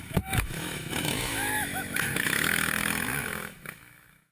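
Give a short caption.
A dirt bike engine running.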